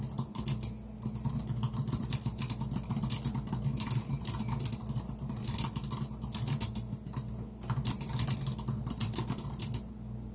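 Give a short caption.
Typing on a computer keyboard: fast runs of key clicks broken by short pauses.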